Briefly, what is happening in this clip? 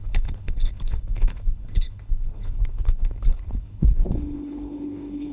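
A cat's face and fur rubbing and bumping against a glass vase with the microphone inside, a loud low rumble with many small clicks and knocks against the glass.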